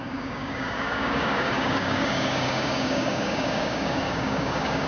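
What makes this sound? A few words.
vehicle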